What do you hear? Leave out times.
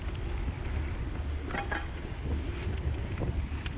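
Wind buffeting a bicycle-mounted camera's microphone while riding, over a low rumble of tyres on concrete road.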